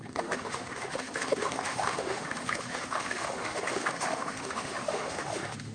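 A hand swishing and stirring through a tub of muddy water, with irregular sloshing and splashing that stops shortly before the end.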